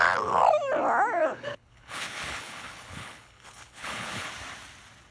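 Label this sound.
dog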